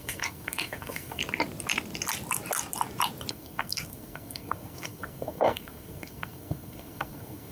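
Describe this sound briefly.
A person chewing soft dessert close to the microphone: a steady run of moist mouth clicks and smacks, with a few louder clicks standing out.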